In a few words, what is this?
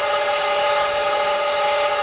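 spray gun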